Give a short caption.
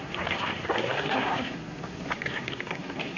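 Shallow river water splashing and trickling lightly around a person and a small dog wading at the shore.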